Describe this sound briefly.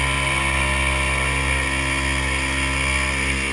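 A small motorboat's engine running at a steady speed under way.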